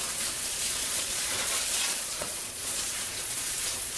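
Clear plastic bag crinkling and rustling steadily as masking tape is wound around its twisted neck, with a couple of sharp crackles about two seconds in.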